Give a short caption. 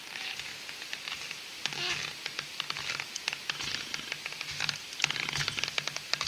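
Stilt feet crunching in crunchy, compacting snow, step after step, the crunches getting louder and more frequent as the stilt walker comes closer.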